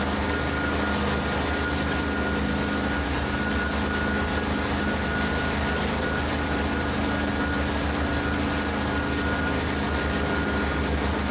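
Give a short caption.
Carpet-cleaning extraction equipment running steadily while chairs are cleaned: a low motor drone with a constant hum and a thin high whine.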